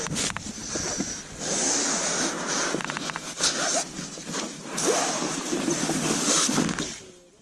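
Rustling and knocking of gear being handled on an inflatable kayak: a plastic dry bag and its bungee cord. There is a quick run of clicks about two and a half seconds in, and the sound stops abruptly near the end.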